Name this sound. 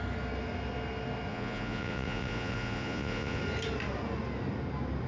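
relay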